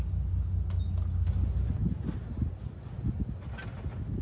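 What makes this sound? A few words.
cooking pot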